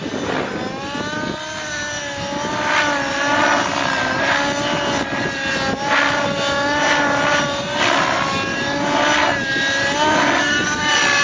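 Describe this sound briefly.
Align T-Rex 600 nitro RC helicopter in aerobatic flight: its glow engine and rotor run with a pitch that keeps bending up and down as it manoeuvres.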